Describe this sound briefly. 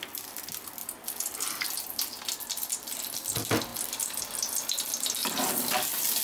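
Small red sausages frying in oil in a nonstick frying pan.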